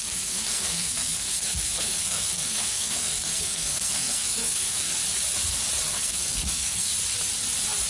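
Smash-burger patties sizzling on a hot Blackstone flat-top griddle, a steady frying hiss, with a few faint knocks.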